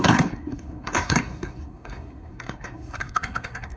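Hands handling a plastic Mini Brands capsule ball and unwrapping a small wrapped pod from it. A few sharp clicks and rustles come in the first second and a half, then lighter scattered clicks and crinkles.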